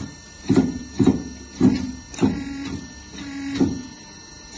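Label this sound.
tyre changer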